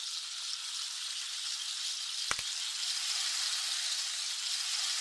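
A steady, high hiss with one sharp click about two and a half seconds in.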